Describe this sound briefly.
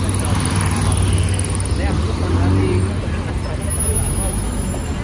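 City street traffic at a crossing: a steady low rumble of car engines.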